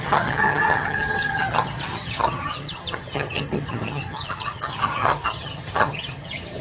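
A rooster crowing once, about half a second in, over the steady high peeping of chicks and the clucking of a hen; a second crow starts near the end.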